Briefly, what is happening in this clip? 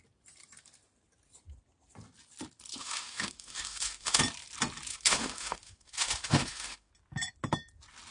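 Plastic packaging crinkling and tearing in irregular bursts as wire-mesh parts are unwrapped.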